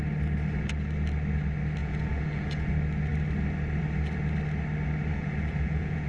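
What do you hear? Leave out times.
Piper PA-28 Cherokee's piston engine and propeller droning steadily in cruise, heard inside the cockpit cabin, with a few faint clicks over it.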